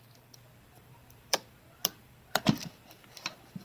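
Homemade slime being squeezed and kneaded by hand, giving a handful of sharp, irregular clicks and pops as trapped air is squeezed out, from about halfway through, the loudest a little later.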